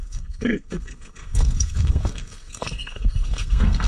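Sheep in a pen: one short bleat just under a second in, then steps shuffling and clicking on stony ground, with a low rumble underneath.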